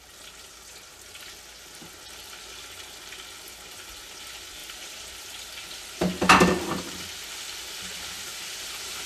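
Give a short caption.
Battered portobello mushrooms deep-frying in hot oil in an electric deep fryer, with a loud, steady sizzle.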